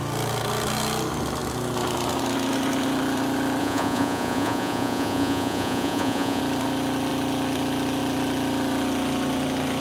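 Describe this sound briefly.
Orange County Chopper's V-twin engine running on a chassis dyno.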